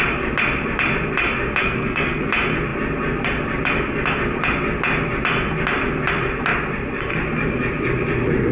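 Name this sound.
hammer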